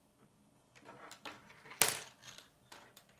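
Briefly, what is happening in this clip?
Plastic K'nex rods and connectors clicking and clattering against each other and the wooden tabletop as they are handled.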